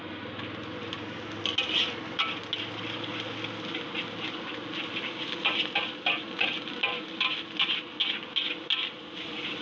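Metal spatula scraping and clacking against an aluminium wok while fried rice is stirred and tossed, over a steady frying sizzle. The strikes begin about one and a half seconds in and come quickly and close together from about five and a half seconds in until near the end.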